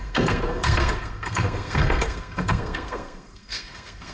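Hand tools knocking and clicking against trailer leaf-spring suspension hardware: a run of irregular sharp knocks over the first few seconds, growing sparser and quieter near the end.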